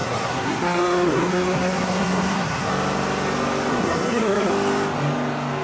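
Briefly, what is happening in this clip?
The 2012 GMC Sierra 1500's 5.3-litre V8, fitted with a BTR Truck Norris cam and with its DOD/AFM and VVT deleted, running and revving, its pitch rising and falling.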